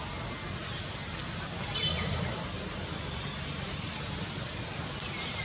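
Outdoor forest ambience: a steady high-pitched insect buzz over a low rumble, with a few faint bird chirps a little before halfway and a single sharp click near the end.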